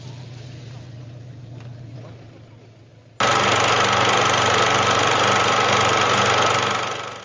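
A film projector running: a loud, fast mechanical clatter with a steady whir that starts suddenly about three seconds in and fades out near the end. Before it, a faint low steady hum fades away.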